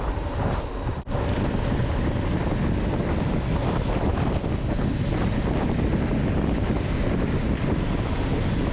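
Wind buffeting the microphone of a moving trail rider, a loud steady rush of noise with a brief dropout about a second in.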